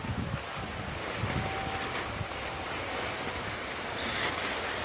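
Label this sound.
wind and crowd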